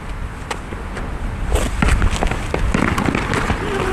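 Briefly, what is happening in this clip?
Basketball bouncing on an outdoor hard court during one-on-one play, in a run of sharp, irregular bounces with shoe steps.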